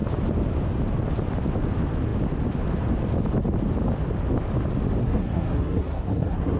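Steady rushing wind and road noise from a moving car, with wind buffeting the microphone.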